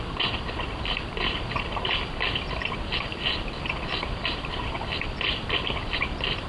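Irregular wet clicks and smacks, several a second, from a North American river otter working with its muzzle at the water's edge.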